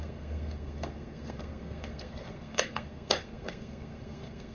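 Plastic-and-cardboard lure package being handled and pried open: scattered crinkles and small clicks, with a couple of sharper snaps about three seconds in.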